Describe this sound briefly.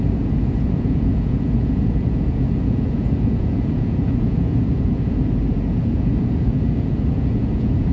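Airliner cabin noise on the descent to landing: a steady low rumble of jet engines and rushing air heard inside the cabin, with a faint steady high whine.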